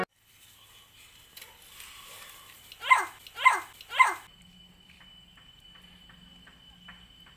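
Three short animal cries about half a second apart, each falling steeply in pitch. They are followed by a faint steady high whine with soft regular ticks.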